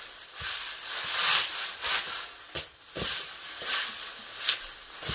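Gloved hand rubbing and tossing torn sheets of roasted laver in oil in a stainless-steel bowl: uneven crisp rustling and crinkling from the seaweed and the plastic glove, with no steady rhythm.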